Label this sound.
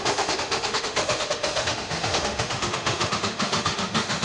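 steam locomotive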